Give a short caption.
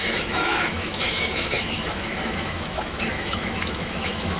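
Close-up eating sounds: clear plastic gloves crinkling and rubbing as hands tear apart a braised pork hock, with wet smacking and slurping as strands of meat are chewed. The sounds come in irregular bursts, with a few sharp clicks.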